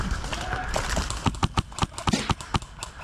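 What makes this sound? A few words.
airsoft rifle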